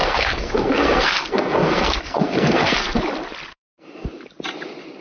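Shallow seawater splashing and sloshing in irregular strokes as a person wades, cutting off suddenly about three and a half seconds in, after which only a much fainter water sound remains.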